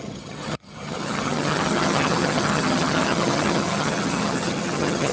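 Steady rushing outdoor background noise with no distinct events, broken by a sudden brief dropout about half a second in.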